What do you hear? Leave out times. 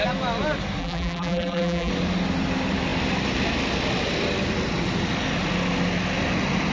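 Flatbed crane truck's engine running steadily to power its loading crane.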